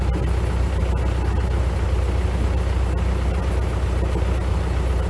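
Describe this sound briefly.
Kubota L4701 tractor's diesel engine idling steadily, a constant low rumble.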